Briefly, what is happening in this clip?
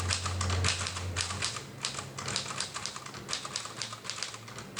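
Keys of a vintage Smith-Corona manual typewriter being typed on.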